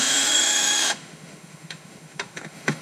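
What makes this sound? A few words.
cordless drill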